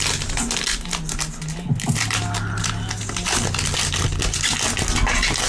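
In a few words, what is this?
foil wrapper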